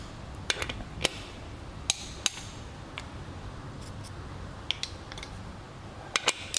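Scattered sharp metallic clicks from a click-type torque wrench and its socket on the cylinder head bolts of an Evinrude 150 outboard block, some in quick pairs, as the bolts are brought to their final torque of 27 newton metres. A steady low rumble runs underneath.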